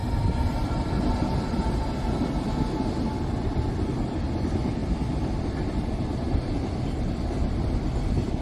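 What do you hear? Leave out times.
Electric-hauled container freight train passing close by, its wagons rolling steadily along the rails.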